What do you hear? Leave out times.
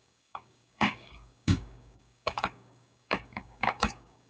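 Irregular sharp clicks and knocks, some single and some in quick clusters, with short silences between.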